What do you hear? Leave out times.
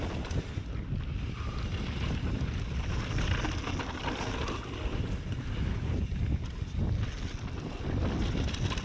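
Mountain bike riding fast down a dry dirt singletrack: wind buffeting the action camera's microphone as a steady low rumble, with tyres crunching over dirt and rock and the bike rattling in scattered clicks.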